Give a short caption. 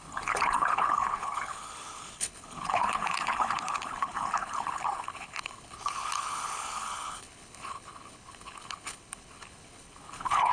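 Scuba diver's exhaled breath bubbling out of the regulator underwater.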